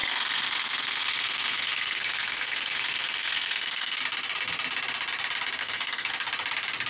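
Wind-up clockwork toy shark's spring motor running as it swims, a fast, even mechanical buzz of ticks with its flapping tail in the water. It starts just after a short knock as the toy is set down, and cuts off suddenly near the end.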